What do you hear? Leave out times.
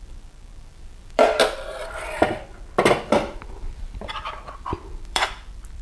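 A metal spoon clinking against a stainless-steel pot and a ceramic bowl, with the pot and bowl knocking down on the counter: about a dozen separate clinks and knocks, some ringing briefly.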